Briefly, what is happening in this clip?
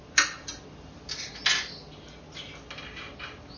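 Ringmaster lathe attachment's index plate being adjusted by hand: scattered metallic clinks and clicks.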